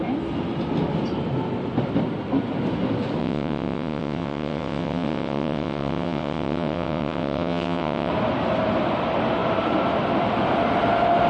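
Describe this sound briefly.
Kobe City Subway 3000 series train running, its Hitachi GTO inverter and traction motors whining in two tones that rise slowly and steadily in pitch as it gathers speed, growing louder.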